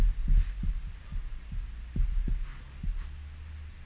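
An edding 360 whiteboard marker drawing on a whiteboard: a string of soft, irregular low taps, about three a second, as the pen strokes and lifts, over a faint steady low hum.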